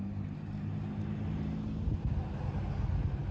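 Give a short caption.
A motor vehicle's engine humming steadily, over a low rumble.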